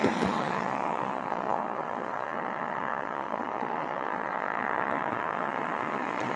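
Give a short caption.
Road traffic on a nearby street.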